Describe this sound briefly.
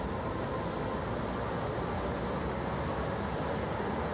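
Fast river rapids rushing over rocks, a steady, loud rush of water.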